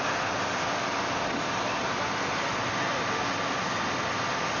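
River slow boat's engine running steadily under a loud rush of water churning along the hull.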